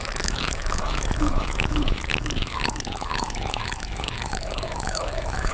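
Close-miked ASMR mouth sounds: a dense, continuous run of wet clicks and smacks from the lips and tongue.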